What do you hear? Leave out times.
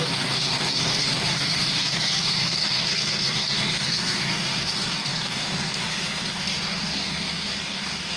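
A de Havilland Canada DHC-2 Beaver's nine-cylinder Pratt & Whitney R-985 Wasp Junior radial engine running steadily at low taxi power, propeller turning.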